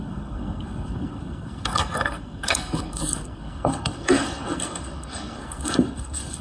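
About five faint, scattered clicks as the top nut is handled and fitted onto the threaded steering stem of a Honda CRF450R by hand.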